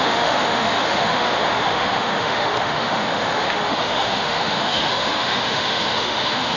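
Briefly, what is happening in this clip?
Hose spraying water onto a steel ship's deck, a steady hiss with a few knocks.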